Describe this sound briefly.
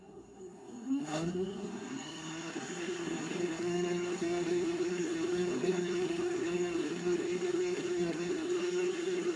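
Electric motor of a small mains-powered appliance spinning up with a click, its whine rising in pitch and settling into a steady high hum that runs evenly.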